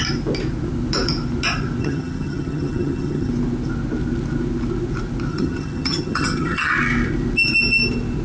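Small screwdriver working the screws out of a hot air rework wand's metal nozzle housing: light metal ticks, a short scrape, then three quick ringing metal clinks near the end. A steady low hum sits underneath.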